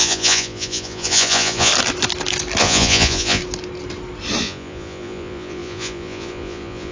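Foil trading-card pack wrapper being torn open and crinkled by hand: a dense run of sharp crackles for about four seconds, then a faint steady hum.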